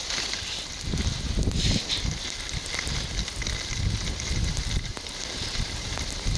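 Skis hissing and scraping over snow during a downhill run, with a crackle of small clicks and gusts of wind buffeting the microphone.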